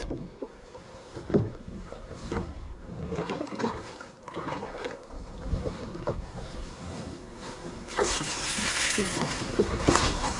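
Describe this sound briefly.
Water slapping against the hull of a small boat, with irregular knocks and wind on the microphone.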